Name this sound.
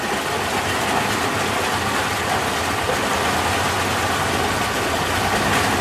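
outboard motor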